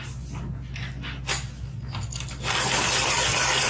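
A few faint rustles, then about two-thirds of the way in a loud, steady, dry scraping or rasping begins, like a hard edge worked against a rough surface.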